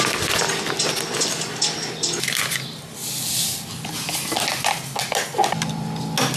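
Small kitchen handling sounds: scattered clicks and taps on a table and glass mug, with a short hiss around two and a half seconds in. Near the end, an electric kettle's switch clicks on, and a low steady hum follows as it starts heating.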